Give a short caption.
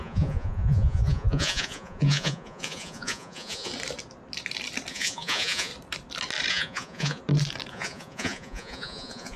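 Crinkling, crackling and tearing of medicine packaging as pills are pressed and torn out onto a table, in many short irregular bursts with a few light knocks.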